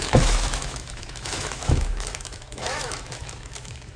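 Clear plastic zipper bag crinkling as it is handled, with a couple of sharper crackles, about a third of a second in and again about two seconds in.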